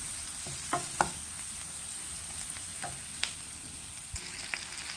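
Vegetables sizzling in hot oil in a non-stick frying pan as they are stirred with a wooden spatula, with a few light knocks of the spatula against the pan.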